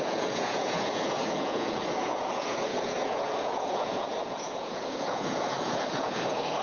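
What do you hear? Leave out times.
Wet/dry shop vacuum running steadily, a constant motor whine with air rushing through its hose as the hose is worked over a long-haired goat's coat.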